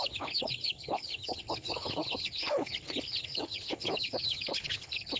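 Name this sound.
chicks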